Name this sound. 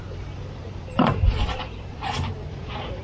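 fuel filling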